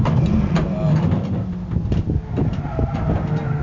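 A car engine idling, a steady low rumble with scattered light clicks and rattles.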